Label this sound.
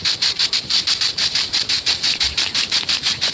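broom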